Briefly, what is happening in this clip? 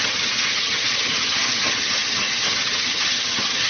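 Ground beef and chopped onions sizzling as they fry in a stainless steel pot, being cooked until the meat's juices evaporate. A wooden spoon stirs them, with scattered small scrapes and knocks against the pan.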